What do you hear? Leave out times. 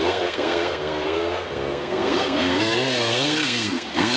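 Enduro dirt bike engines revving rapidly up and down in short blips of the throttle.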